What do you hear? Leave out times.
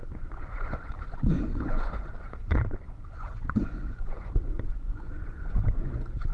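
Water gurgling and sloshing close to the microphone.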